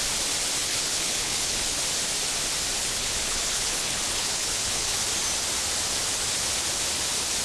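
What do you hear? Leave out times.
Wind blowing through tall meadow grass and tree leaves: a steady rushing hiss with a gusty low rumble of wind on the microphone.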